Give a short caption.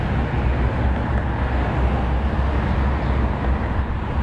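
Steady road traffic noise: a constant low engine hum with the hiss of cars passing now and then on a wet road.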